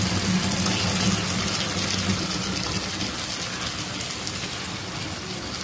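Thick tomato-onion masala sizzling steadily in a non-stick kadai as boiled eggs go in, an even hiss with a faint low hum underneath.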